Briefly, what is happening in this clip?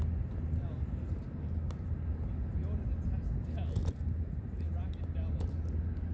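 Steady low rumble of outdoor waterfront city ambience picked up on a phone microphone, with a few faint, brief sounds above it.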